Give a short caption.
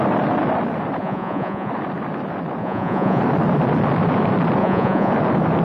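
Saturn V rocket's five F-1 first-stage engines firing at liftoff.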